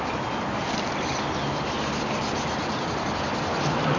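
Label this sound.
ambience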